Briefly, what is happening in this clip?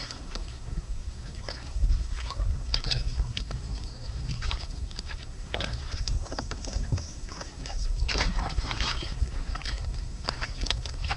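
Sea kayak paddle strokes in calm water: irregular dips, splashes and drips from the blades as the kayak moves along, over a low rumble on the microphone.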